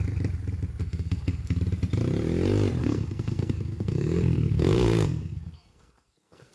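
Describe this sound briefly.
Dirt bike engine revving in blips, its pitch rising and falling several times.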